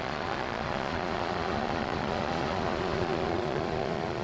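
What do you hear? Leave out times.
John Deere 7R.330 tractor's six-cylinder diesel engine running under load as it pulls a Krone HDP2 big square baler, with the baler's machinery adding to the noise and a steady whine.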